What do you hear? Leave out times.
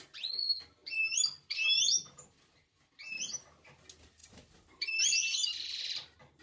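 Caged European goldfinch (Carduelis carduelis major) singing.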